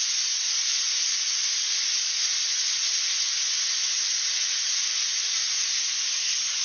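Aluminium pressure cooker on a gas stove venting steam through its weight valve: a loud, steady, high hiss as built-up pressure is released.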